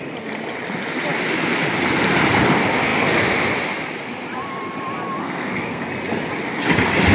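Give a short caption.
Small sea waves breaking and washing up over a sandy shore.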